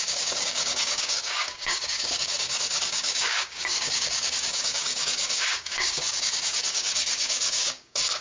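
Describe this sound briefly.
Hand-sanding a fiberglass rocket coupler tube: sandpaper scuffing back and forth over the outside of the tube in repeated rasping strokes with short pauses, roughing the surface so epoxy will bond.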